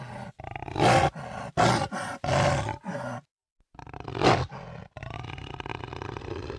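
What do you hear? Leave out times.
Jaguar calling in a long run of roars and grunts, one call after another, broken by several sudden cuts to silence where recordings are spliced together.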